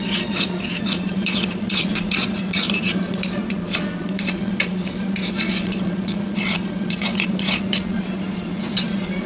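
Hand file rasping on a cast metal truck side frame in quick, irregular strokes, cleaning off the casting flash. A steady low hum runs underneath.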